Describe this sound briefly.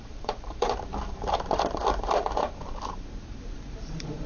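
Small screwdriver clicking, tapping and scraping against a laptop display lid's edge while the WLAN antenna cables are worked loose.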